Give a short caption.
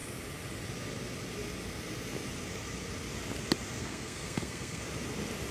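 Steady hiss of onions and beef frying in a pot on a gas burner.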